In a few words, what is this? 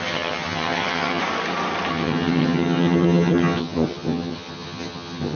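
car engine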